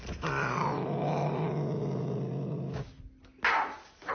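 A cat's low, steady growl lasting about two and a half seconds, then a brief pause and a short, louder burst of sound near the end.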